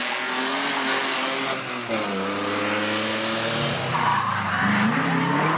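Rally car engine (a BMW E30) working hard through a corner. Its note holds, drops sharply about two seconds in at a gear change, then climbs again, with tyres squealing on the damp tarmac.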